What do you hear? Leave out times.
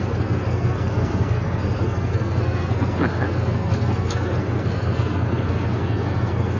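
Diesel engine of a Case wheel loader running steadily under load as it lifts and tips a bucket of sand into a dump truck.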